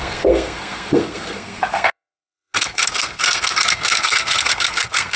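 Typewriter keys clacking in a quick, uneven run of clicks, about eight a second, for roughly two and a half seconds. Before it come two dull thumps and a fading hiss, then a short spell of dead silence.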